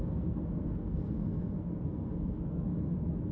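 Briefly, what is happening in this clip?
Road noise inside a car moving at highway speed: a steady low rumble of tyres and engine.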